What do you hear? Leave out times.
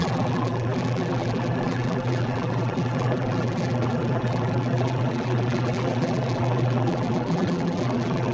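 An intercity bus's diesel engine drones steadily at cruising speed, mixed with road noise, heard inside the bus cabin. The engine pitch holds steady without revving.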